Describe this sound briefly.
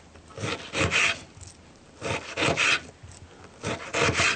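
Kitchen knife slicing and dicing pork fat on a wooden cutting board.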